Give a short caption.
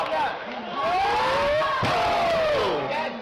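Wrestling crowd shouting loudly, with long drawn-out yells near the microphone that rise and fall in pitch over the general crowd noise.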